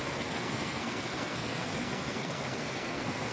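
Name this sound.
rain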